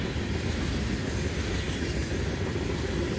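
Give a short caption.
Mixed freight cars of a Florida East Coast Railway train (hoppers and tank cars) rolling past at close range: steady wheel-on-rail noise, strongest low down.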